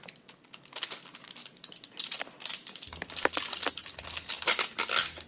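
Foil blind-bag packet crinkling in a child's hands, a dense run of irregular crackles as she handles it.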